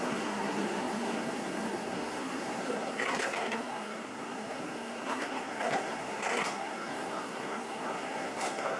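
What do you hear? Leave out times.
Hitachi hydraulic excavator working, its engine and hydraulics giving a steady hum with a few held tones. Frequent sharp clanks and knocks come from the machine's steel tracks and bucket working the dirt and rock.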